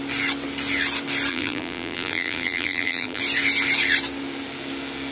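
Electric nail file (e-file) running with a steady hum, its bit grinding on acrylic nail in several short passes that stop about three and a half seconds in.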